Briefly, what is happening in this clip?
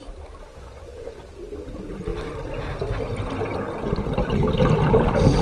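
Scuba regulator breathing heard underwater.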